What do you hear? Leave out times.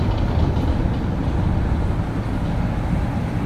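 Steady low rumble of motor traffic passing on the road, including a motorbike-drawn tuk-tuk.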